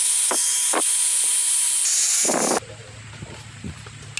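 Electric angle grinder with an abrasive disc grinding rusty steel: a steady high hiss with a few short scrapes and a louder rasp, cutting off abruptly nearly three seconds in. A faint low hum follows.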